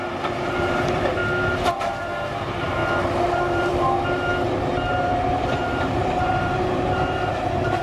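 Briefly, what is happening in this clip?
Tigercat LX830D tracked feller buncher working: its diesel engine and hydraulics running hard, the pitch rising and falling, while its travel alarm beeps over and over. A few sharp cracks stand out over the machine noise.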